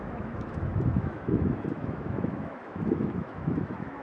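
Wind buffeting the microphone in irregular low gusts over a steady outdoor hiss.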